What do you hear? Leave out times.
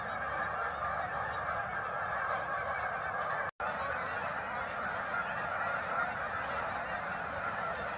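A large flock of Canada geese honking continuously, hundreds of overlapping calls merging into a dense din.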